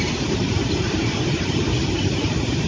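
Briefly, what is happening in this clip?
Steady low rumble of distant road traffic.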